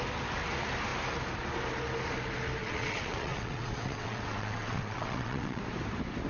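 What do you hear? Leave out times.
Steady vehicle noise: engine hum and road rumble, with faint engine tones drifting slowly up and down in pitch.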